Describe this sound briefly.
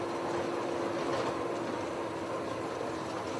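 Vehicle driving on a rough gravel road: steady engine and road noise with a constant whine, and faint knocks and rattles now and then.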